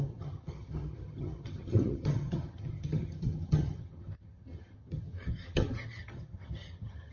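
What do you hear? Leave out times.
A run of heavy, uneven thumps and knocks on a hard indoor surface.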